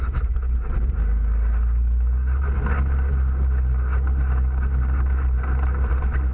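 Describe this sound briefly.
ATV engine running steadily while riding a gravel trail, heard close from the machine's front end, with occasional knocks and rattles from bumps.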